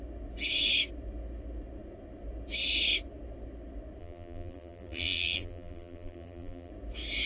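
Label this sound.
barn owl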